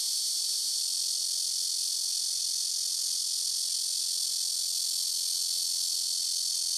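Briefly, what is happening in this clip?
Blackish cicada (Cryptotympana atrata) calling.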